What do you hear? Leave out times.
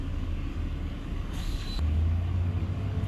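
City bus heard from inside the cabin while it drives: a steady low engine and road rumble that eases off and comes back a few times as the bus slows and pulls away.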